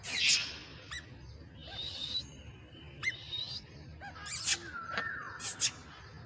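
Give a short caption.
Birds calling: scattered short, sharp chirps and calls over a low background hiss.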